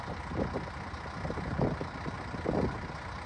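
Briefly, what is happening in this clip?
Volvo dump truck's diesel engine running steadily.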